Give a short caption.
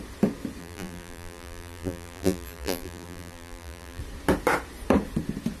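Hard leather cricket ball bouncing on a tiled floor and striking a wooden cricket bat during batting practice.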